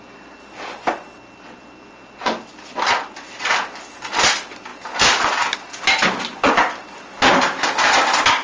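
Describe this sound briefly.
Chimney inspection camera and its cable knocking and scraping against the rough masonry walls of a furnace flue as it is moved through: scattered sharp knocks.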